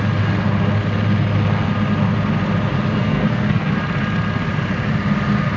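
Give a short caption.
Military Super Puma-type helicopter running on the ground with its rotors turning: a steady low hum with a faint high turbine whine, unchanging throughout.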